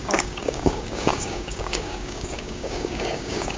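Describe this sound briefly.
A man chewing a mouthful of raw ribeye steak close to an earbud microphone: faint, scattered wet clicks and smacks of the mouth and jaw.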